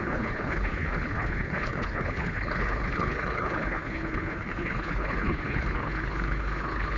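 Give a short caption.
Racing kart's engine running at speed, heard from the driver's seat.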